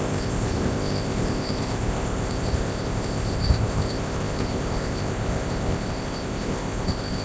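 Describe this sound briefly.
Insects chirring in a steady high-pitched chorus, with a pulsing trill that comes and goes, over the even rush of a flowing river.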